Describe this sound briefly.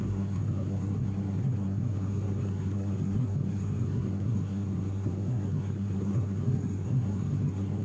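Cabin drone of an ATR 42-600 climbing after takeoff, heard beside the propeller: its Pratt & Whitney PW127 turboprop engines and six-blade propellers running steadily, a deep even hum with strong low propeller tones.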